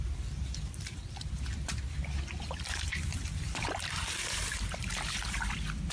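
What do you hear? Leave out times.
Digging and scooping in wet mud and shallow water at a paddy ditch bank: scattered squelches, knocks and small splashes.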